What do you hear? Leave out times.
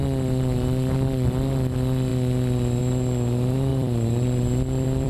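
A quadcopter's four electric motors and propellers buzzing steadily in flight, heard close from the onboard camera.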